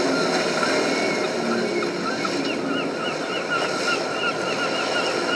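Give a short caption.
Sport-fishing boat cruising past, a steady low rumble and water wash.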